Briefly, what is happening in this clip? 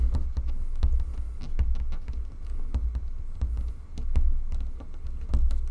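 Typing on a computer keyboard: quick, irregular key clicks throughout, over a steady low hum.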